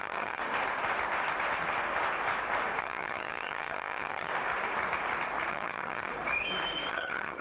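Studio audience applauding steadily; the clapping stops abruptly right at the end.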